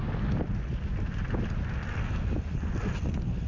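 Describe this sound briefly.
Wind buffeting the microphone on a fast mountain-bike descent, over the steady rolling of knobby tyres on a dirt trail, with scattered small knocks and rattles from the bike over bumps.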